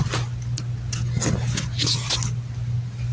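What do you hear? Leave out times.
Glitter slime being pressed and worked by fingers: scattered soft clicks and pops.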